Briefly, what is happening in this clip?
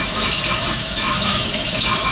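Kitchen tap running into a stainless steel sink, a steady splashing hiss as hands rinse chili peppers under the stream.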